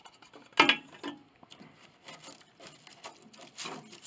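Oak shavings and chips rustling and clattering as they are scooped out of a piano case by hand, with one sharp wooden knock about a second in.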